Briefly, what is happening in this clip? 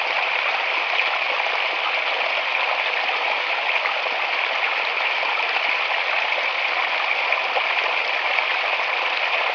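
Small woodland stream splashing and trickling over rocks in a little cascade, a steady light rush with no deep rumble.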